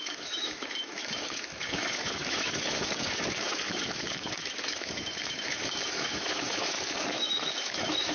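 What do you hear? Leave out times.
Mountain bike descending a rough dirt forest trail at speed: a steady noisy rush of tyres rolling over dirt and stones, mixed with the rattle of the bike over bumps.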